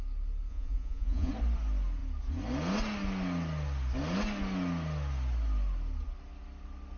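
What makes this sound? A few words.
car engine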